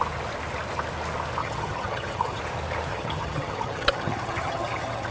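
Light rain falling on wet pavement and grass: a steady hiss with scattered drops ticking close by, one sharper drop about four seconds in.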